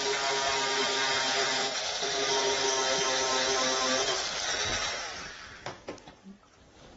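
Handheld rotary tool with a sanding drum whirring steadily as it abrades the paint off a plastic car bumper. It winds down and stops about four and a half seconds in, followed by a few light clicks.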